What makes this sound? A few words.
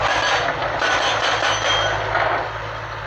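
hydraulic breaker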